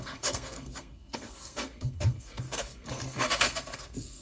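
A sheet of printed heat transfer paper rubbing and rustling on a cutting mat as hands slide it into place and press it flat, with scattered light taps and scrapes.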